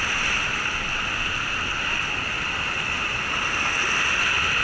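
Steady rush of whitewater rapids around an inflatable raft, an even hiss with no breaks.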